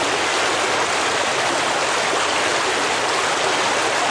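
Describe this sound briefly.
Mountain stream rushing over rocks and boulders in small rapids, a steady even rush of water.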